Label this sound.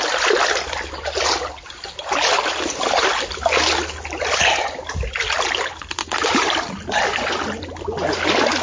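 footsteps in water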